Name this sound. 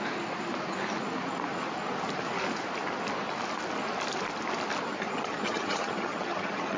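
ambient noise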